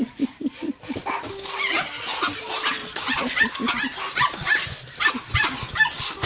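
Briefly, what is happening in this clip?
Miniature pinschers barking and whining in quick short yips, with frequent sharp clicks and knocks.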